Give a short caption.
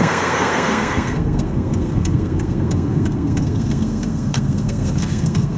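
Car travel noise heard from inside the cabin.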